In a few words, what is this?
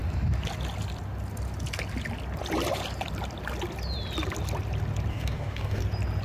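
kayak paddle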